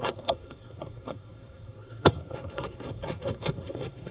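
Screwdriver working a screw out of a plastic dashboard panel: a string of small clicks, taps and scrapes of metal on plastic, with one sharp, loud click about two seconds in.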